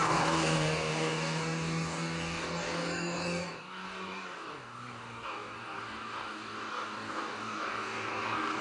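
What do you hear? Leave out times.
Fiat 125p rally car's four-cylinder engine revving hard as the car drives past, heard in several cut-together passes.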